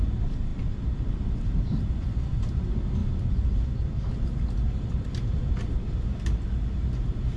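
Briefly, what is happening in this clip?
Shinkansen bullet train running, heard inside the passenger cabin: a steady low rumble with scattered faint clicks.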